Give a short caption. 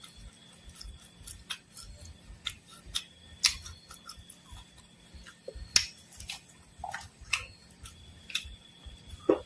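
Metal spoon clicking and scraping on a ceramic plate while stirring and scooping through a pile of dry fried worms and mole crickets, with two stretches of crisp rustling as the spoon rakes through them.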